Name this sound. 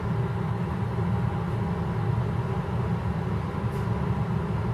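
mechanical drone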